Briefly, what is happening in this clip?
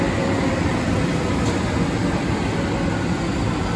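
Berlin U-Bahn F90 train running, heard from inside the car: a steady rumble of wheels on rails with a faint whine from the three-phase traction drive that slowly shifts in pitch.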